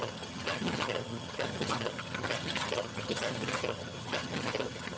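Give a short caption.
Peabody 3 kg semi-automatic washing machine agitating a load in soapy water: a steady motor hum under an even, rapid clatter and water slosh.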